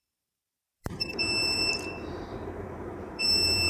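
Luminous home inverter's low-battery warning buzzer sounding two long, high-pitched beeps, the second starting a little over a second after the first ends: the inverter's Exide tubular battery is nearly flat and the inverter is about to shut off. A low hum runs under the beeps.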